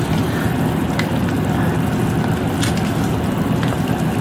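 Fermented bean paste sauce with oil simmering in a small pan, a steady bubbling sizzle with a few faint pops.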